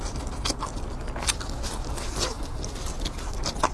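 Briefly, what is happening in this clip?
A person biting and chewing a sausage and a crisp fried meat-filled bun, close to a clip-on microphone. Many small crunchy and wet clicks come at an irregular pace.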